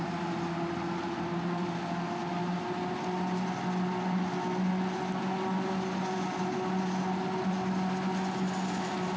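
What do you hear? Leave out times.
Krone BiG X 530 self-propelled forage harvester running steadily as it chops maize and blows it into a trailer, with tractor engines alongside: a steady hum and whine over a hiss.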